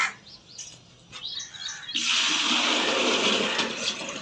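Water pouring steadily from a pot into a metal bucket. It starts about two seconds in and runs for about two and a half seconds.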